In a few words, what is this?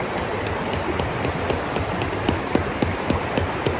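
river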